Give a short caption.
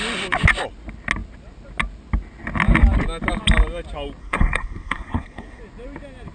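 Rustling and several sharp clicks as a paragliding harness's straps and buckles are handled and fastened, with short bits of low voices.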